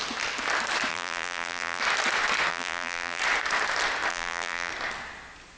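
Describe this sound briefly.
Congregation applauding after a piano piece.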